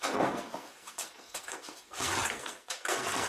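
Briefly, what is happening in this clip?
Recoil pull starter on a 1999 Yamaha Wolverine 350 ATV yanked hard again and again, each pull spinning the four-stroke engine over with a compression gauge in the spark plug hole and the throttle wide open. Light clicks and rattles come first.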